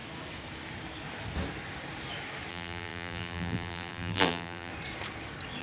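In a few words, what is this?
background noise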